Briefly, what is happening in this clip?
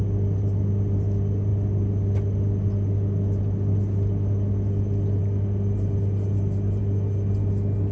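Steady low hum inside an E3 series shinkansen carriage.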